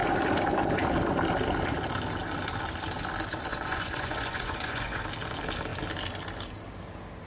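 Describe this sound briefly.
Water poured from a jug into a hot stainless-steel pot of toasted flour and red lentils.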